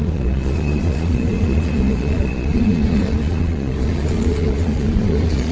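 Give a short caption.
Cars of a mixed freight train rolling past on the rails, a steady heavy rumble of wheels on track.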